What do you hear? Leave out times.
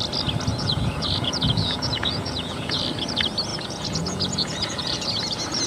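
Continuous dense, high-pitched chirping of small wild creatures in open grassland, with a faint low hum that comes and goes.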